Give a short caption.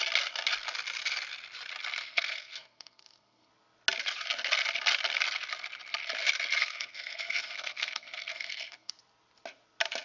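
Small cubes rattling and clattering inside a plastic bin as it is shaken. There are two long spells of dense rattling.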